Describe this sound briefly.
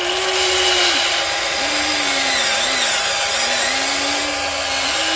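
Huina 1593 RC excavator's small electric motors whining as the boom and bucket move. The whine stops and restarts several times, dipping and sliding in pitch as different functions start and stop.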